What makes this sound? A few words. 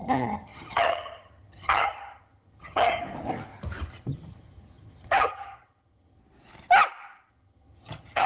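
dog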